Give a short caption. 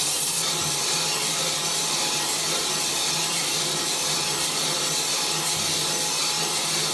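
Steady rasping hiss of coffee beans tumbling in the rotating stainless drum of a Kaldi Mini roaster over a gas burner, with a faint steady hum underneath.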